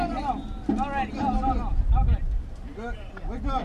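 Indistinct calls and shouts at a horse-racing starting gate as the field is loaded. Just before the end, a sharp clang as the gate springs open and the start bell begins to ring.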